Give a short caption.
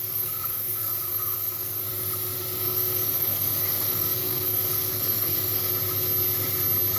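Pair of GE AC44i diesel-electric locomotives approaching at the head of a double-stack container train, their engines a steady hum that grows slowly louder.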